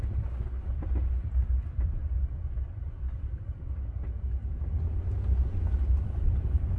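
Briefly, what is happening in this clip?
A 2004 Range Rover HSE driving slowly along a rough dirt trail, heard as a steady low rumble of engine and tyres on the bumpy dirt.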